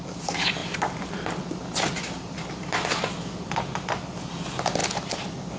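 Pages of a large book being turned and handled: paper rustling and flipping in a series of short, sharp sounds.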